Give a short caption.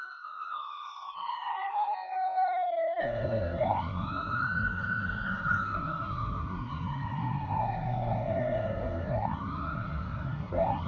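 A siren wailing.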